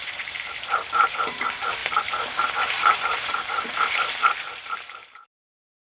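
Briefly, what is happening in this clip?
Pangas catfish steaks frying in oil in a steel wok: a steady sizzle.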